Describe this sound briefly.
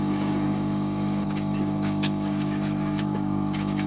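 Steady hum of a hot air rework station running.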